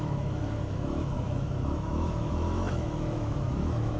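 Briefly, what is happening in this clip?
Yamaha WR250R's single-cylinder four-stroke engine running under a rider on dirt singletrack, its revs rising and falling as the throttle is worked through the turns.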